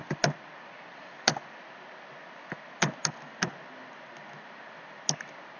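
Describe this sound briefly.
Typing on a computer keyboard.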